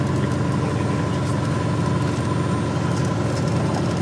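Cessna 210's six-cylinder piston engine and propeller running steadily at low taxi power, heard from inside the cockpit.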